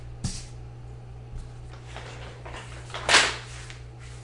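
Paper sheets being handled and slid off a tabletop, with a light knock about half a second in and one short, louder swish a little over three seconds in, over a steady low electrical hum.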